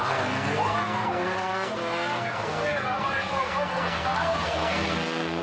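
Several stock-car engines running and revving at once, their pitches rising and falling as the cars slide around an oval track on steel plates welded to their rear rims in place of tyres.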